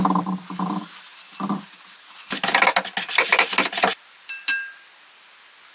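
Rough scraping and rubbing on a hard surface in quick, uneven strokes for about a second and a half, followed by a single light metallic clink that rings briefly.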